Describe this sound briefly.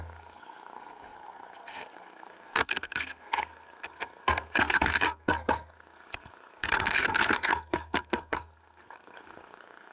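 Underwater bursts of rapid sharp clicks and knocks, each with a dull low thud, coming in four clusters.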